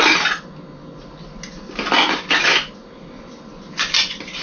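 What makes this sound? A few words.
glass jar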